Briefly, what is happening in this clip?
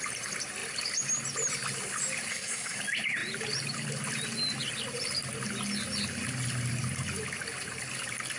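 Outdoor wetland ambience: birds chirping and calling over a steady wash of trickling water.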